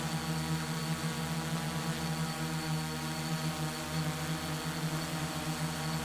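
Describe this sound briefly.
Multirotor drone's electric motors and propellers running steadily at a constant pitch, heard from the camera on board as the drone descends.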